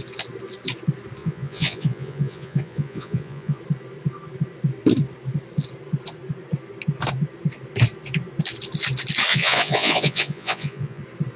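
Basketball trading cards handled and flipped, with many small clicks and taps over a steady low hum. About eight and a half seconds in comes a loud ripping crinkle of about two seconds, a card pack's wrapper being torn open.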